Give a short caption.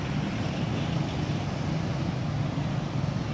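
Steady low outdoor background rumble with a faint hiss, and no distinct event standing out.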